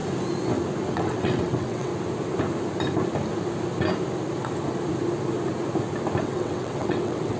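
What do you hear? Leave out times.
A spoon clinking and scraping against a bowl at irregular intervals while stirring chocolate as it melts.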